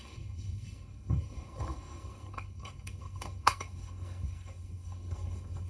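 Handling noise: rustles, knocks and small clicks of a phone camera being moved and set down and of someone sitting onto a cushioned bench, with one sharp click about three and a half seconds in, over a steady low hum.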